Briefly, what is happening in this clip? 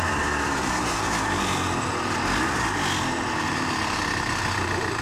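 Honda FL350 Odyssey buggy's single-cylinder engine running, its speed rising and falling a little as the buggy rolls along at low speed.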